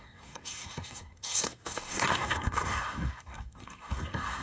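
Paperback book page being turned and pressed flat by hand: papery rustling and crinkling in short irregular stretches, loudest about two seconds in.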